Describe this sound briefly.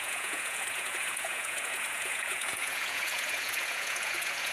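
Small fountain jet bubbling up through shallow water in a tiled basin: a steady splashing rush of water.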